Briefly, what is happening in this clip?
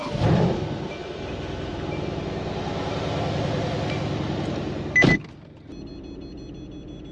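A few clicks and rattles.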